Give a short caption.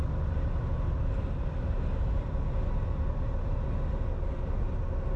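Cab of a Volvo semi-truck cruising at highway speed: a steady low engine drone under road and wind noise, with a faint even hum held throughout.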